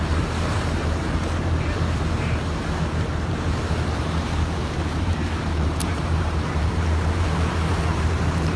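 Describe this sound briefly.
A boat's engine running with a steady low drone.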